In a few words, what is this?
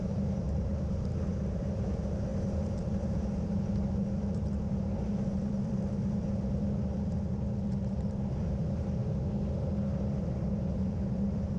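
jet ski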